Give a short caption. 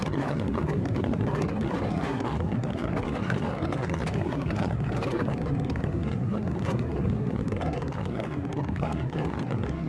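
Wind buffeting the microphone on a moving cruiser motorcycle, over the steady hum of its engine at cruising speed.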